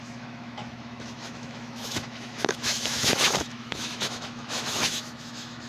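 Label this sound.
phone handling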